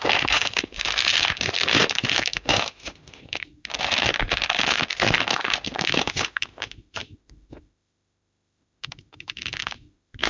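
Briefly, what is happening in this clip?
Clear plastic zip pouches holding baby bibs crinkling as hands handle and turn them over, in long crackly stretches.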